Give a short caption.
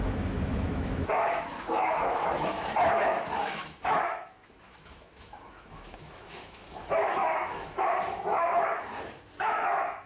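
Two pet dogs in a spat, barking in loud bursts.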